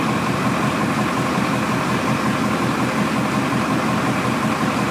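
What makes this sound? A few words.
truck engine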